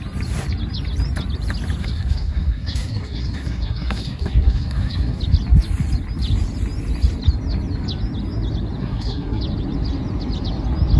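Small birds chirping repeatedly, many short calls sliding downward in pitch, over a steady low outdoor rumble.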